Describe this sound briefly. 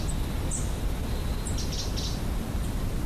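Small garden birds chirping in the background: short, high chirps dotted throughout.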